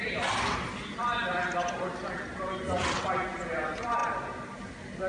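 Indistinct talking, with two short rushing noise bursts, one about half a second in and another just past halfway.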